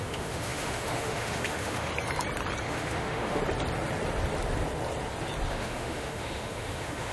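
Steady rushing ambient noise with a few faint clicks, like water washing past a hull.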